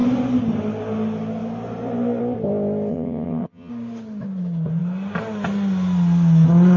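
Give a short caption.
Rally car engines revving hard through several passes, cut together abruptly. The pitch climbs under acceleration, steps down at gear changes and drops off on braking.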